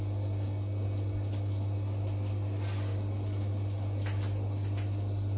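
A steady low hum with a few faint clicks and knocks, likely a tray of muffins being taken out of the oven.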